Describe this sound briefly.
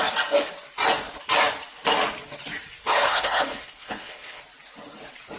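A metal spatula scraping and knocking against a wok as sliced ginger, galangal and lemongrass fry in oil, with a steady sizzle behind.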